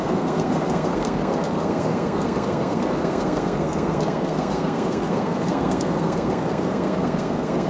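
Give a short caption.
Steady rain falling, an even hiss with fine scattered drop ticks.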